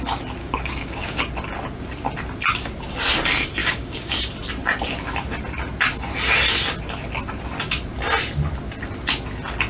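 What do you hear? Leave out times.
Close-miked biting and chewing of a smoked chicken leg: many short, irregular clicks and crackles of mouth and tearing meat.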